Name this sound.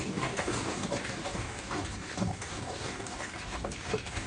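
pouring water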